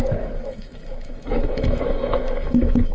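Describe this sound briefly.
Underwater noise picked up by a camera in a waterproof housing on a speargun: moving water with a steady low drone and scattered sharp clicks.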